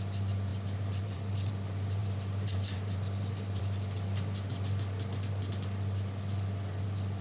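Stick of drawing charcoal scratching over paper in many short, quick shading strokes, faint, with the strongest strokes about two and a half seconds in. A steady low electrical hum runs underneath.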